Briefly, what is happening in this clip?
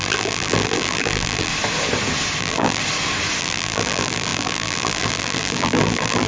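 Keema (minced meat) frying in a non-stick pan with a steady sizzle. A few light taps and clicks from the spoon and utensils come through.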